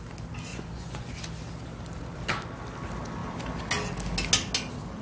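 Metal tongs clicking and scraping against a flat metal griddle as hotteok are turned, with a few sharp clinks near the end, over a steady low hum.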